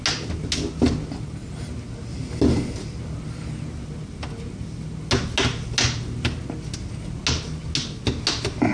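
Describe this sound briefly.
Plastic clicks and snaps at irregular intervals as a plastic pry tool works around the edge of a Samsung Galaxy Tab 4's snap-fit back cover, releasing its clips.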